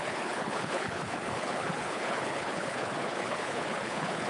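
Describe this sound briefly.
A small rocky hill stream rushing over stones and a little waterfall, a steady, even rush of water.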